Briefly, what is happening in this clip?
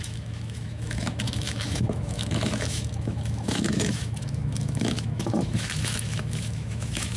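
Hands working on a broken Oppo A3s smartphone.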